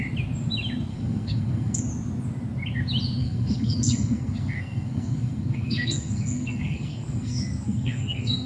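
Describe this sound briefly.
Small birds chirping and singing in many quick, short notes throughout, over a faint, steady low rumble of background noise.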